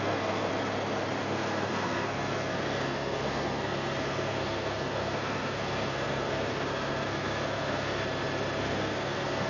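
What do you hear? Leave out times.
Helicopter in steady flight heard from inside the cabin: a loud, unchanging drone of engine and rotor, with a low hum and a few steady whining tones above it.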